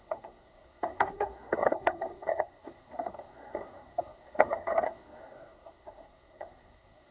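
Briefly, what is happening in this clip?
Hand tool working on wires and terminals inside a heat pump's electrical control box: clicks, taps and metal scraping in short bursts.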